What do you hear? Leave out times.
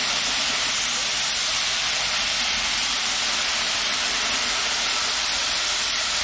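Union Pacific Big Boy No. 4014, a 4-8-8-4 articulated steam locomotive, venting steam with a loud, steady hiss.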